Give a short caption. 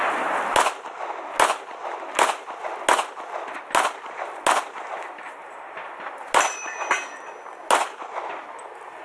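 Nine handgun shots.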